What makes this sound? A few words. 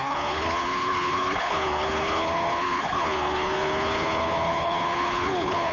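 racing car engine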